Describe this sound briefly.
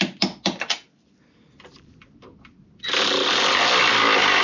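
Hand ratchet clicking in quick runs as bolts are wound.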